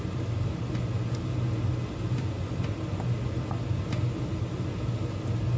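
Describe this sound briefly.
Steady low rumble under the faint sizzle of a blended chili and onion paste frying in oil in a pot. Occasional light taps and scrapes come from a wooden spatula stirring it.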